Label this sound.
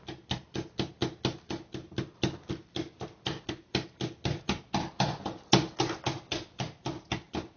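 clicking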